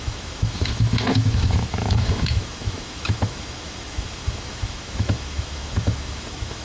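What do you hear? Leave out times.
Computer keyboard keystrokes and mouse clicks, scattered.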